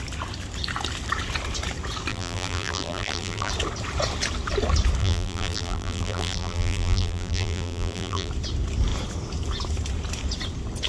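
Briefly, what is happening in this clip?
A dog wading and splashing in shallow water, with scattered sharp clicks over a low, fluctuating rumble.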